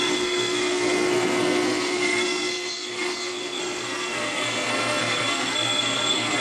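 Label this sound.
band saw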